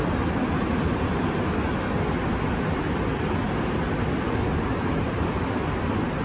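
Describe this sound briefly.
Montreal Metro rubber-tyred train running at speed through a tunnel, heard from inside the car as a loud, steady running noise.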